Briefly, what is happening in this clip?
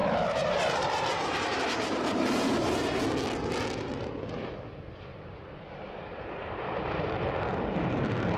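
Twin-engine F/A-18 Hornet-type fighter jet flying a display pass. The jet noise swells and fades as the aircraft passes.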